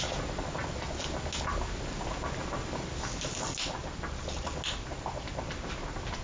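Light kitchen handling noise: a few short clicks and taps as scallion stalks are laid into a full stockpot of soup. The sharpest click comes about four seconds in, over a faint steady hiss.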